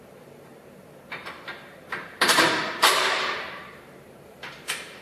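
Hand tools working a nut and bolt on a Jeep Wrangler JK's rear suspension. A few light metal clicks are followed by two loud scraping rasps about two and a half and three seconds in, the second trailing off. Two more clicks come near the end.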